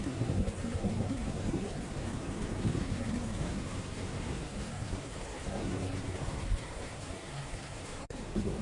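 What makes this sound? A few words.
rain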